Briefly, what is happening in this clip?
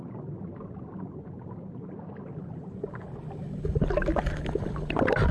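Muffled underwater rush of water past a camera.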